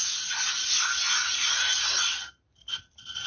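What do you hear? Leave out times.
An Apex-format 25-micron sharpening stone being lapped on a gabbro granite plate in a slurry of water and 50-micron boron carbide powder: a steady wet, gritty scraping in repeated strokes as the stone is flattened.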